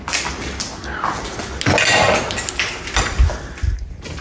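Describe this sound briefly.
Footsteps on a debris-strewn concrete floor: a string of irregular crunches.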